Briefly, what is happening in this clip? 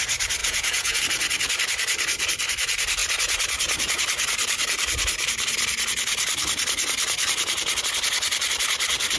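Hand-sanding a carved mahogany knife handle with folded sandpaper, rubbed back and forth in quick, steady strokes.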